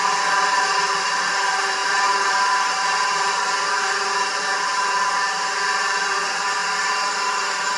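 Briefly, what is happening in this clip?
Quantum 2040 8-inch hard drive's AC spindle motor spinning the platters up.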